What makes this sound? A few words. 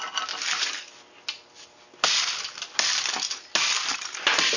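hammer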